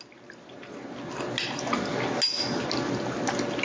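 Spoons clinking lightly against stemmed glass dessert dishes: a few sharp clicks, the loudest about two and a half seconds in with a brief glassy ring, over a soft background hiss.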